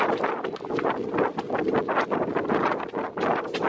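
Wind rushing over the microphone of a handheld camera that is carried at a run, a loud, rough rumble broken by many irregular knocks and jolts.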